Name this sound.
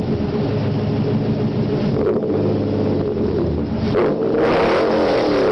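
truck exhaust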